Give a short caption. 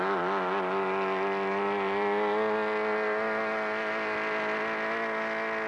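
Evinrude V4 two-stroke racing outboard with tuned stacker exhausts starting abruptly and running at a high, wavering pitch that settles to a steady note.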